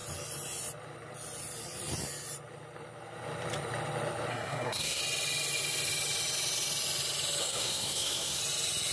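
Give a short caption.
Steel sickle blade being sharpened on a spinning grinding wheel.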